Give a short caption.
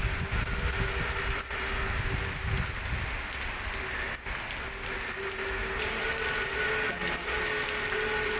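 Heavy rain falling on a wet street and parked cars, a steady hiss.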